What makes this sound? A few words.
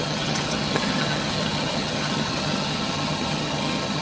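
laptop click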